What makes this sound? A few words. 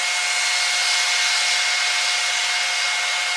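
ambient noise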